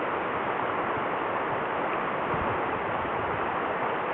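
Shallow, rocky mountain stream running over stones: a steady rushing of water.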